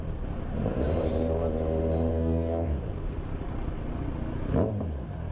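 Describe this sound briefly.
Kawasaki Z900's inline-four engine pulling at low speed.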